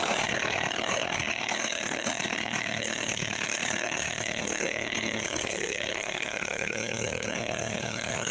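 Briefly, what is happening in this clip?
Garden tractor engine running hard under load while pulling a weight-transfer sled.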